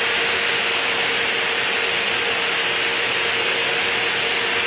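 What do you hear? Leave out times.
Automated drilling and routing machine for storefront and curtainwall extrusions running.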